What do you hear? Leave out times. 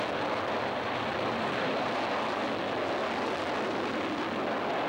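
Avro Vulcan XH558's four Olympus turbojets at high power as the delta bomber climbs away after take-off: loud, steady jet noise.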